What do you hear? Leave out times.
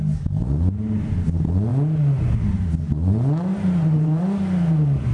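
The Audi V6 swapped into a VW T3 Doka is revved repeatedly through a new stainless exhaust whose mufflers are only slipped on, not yet fitted. It rises and falls over and over.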